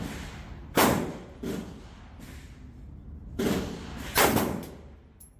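9mm pistol shots: two loud reports, about half a second in and about four seconds in, each with a short echoing tail, with fainter sharp cracks at the start and in between.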